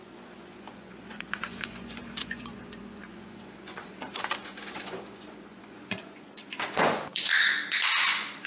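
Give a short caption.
Kitchen handling sounds.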